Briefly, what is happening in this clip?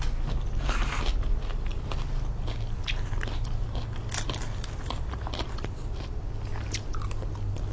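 Close-miked chewing and biting of Japanese food (sushi, sashimi, tempura, edamame).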